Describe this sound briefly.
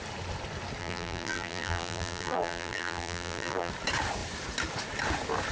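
Marinated chicken pieces frying in hot oil in a metal pot.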